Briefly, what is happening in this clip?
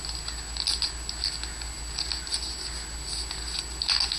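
Trading cards handled and flipped through by hand: a run of soft flicks and rustles of card stock sliding against each other.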